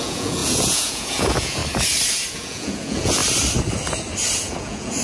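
Train running on the railway, with bursts of hiss and low thuds about once a second.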